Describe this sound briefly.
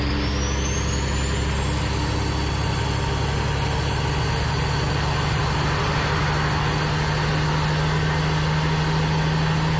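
Cummins ISX diesel of a 2008 Kenworth W900L heard from inside the cab, pulling hard up through the gears.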